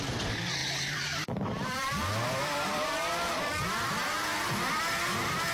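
A shrill meme sound of shrieking "AGH" cries, many of them overlapping, each rising and falling in pitch and repeating about twice a second, starting after a brief cut about a second in.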